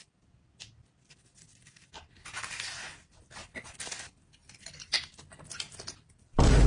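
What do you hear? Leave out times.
Close-up eating sounds: soft clicks and short bursts of crunching as toast spread thickly with peanut butter is bitten and chewed.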